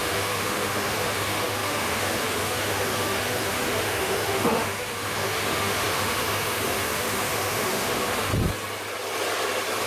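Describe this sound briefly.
Handheld electric hair dryer blowing steadily, a hissing rush of air over a steady motor hum.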